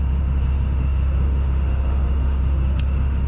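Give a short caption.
Boat engine idling steadily, a loud even low hum.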